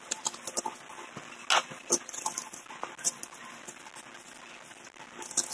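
Scattered small clicks and taps of gloved hands handling J-B Weld epoxy tubes and a cap on a wooden workbench, with one sharper click about one and a half seconds in and a short cluster of taps near the end.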